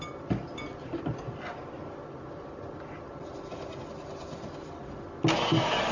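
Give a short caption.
Electric hand mixer whipping egg whites into meringue in a glass bowl, running with a steady hum.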